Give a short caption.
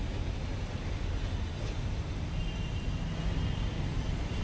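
Steady traffic rumble from passing road vehicles.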